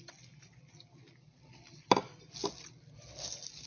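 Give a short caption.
Close-up eating sounds of sauced chicken wings being eaten by hand: soft chewing, wet sticky mouth and finger sounds and scattered small clicks, over a steady low hum.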